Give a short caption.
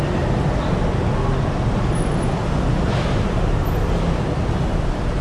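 Steady city traffic noise: a continuous low rumble of cars idling and moving past on a busy road.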